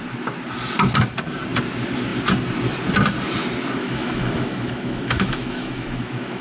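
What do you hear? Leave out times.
Small metal clicks and light taps from a two-stroke chainsaw carburetor being handled and taken apart by hand. About ten scattered clicks.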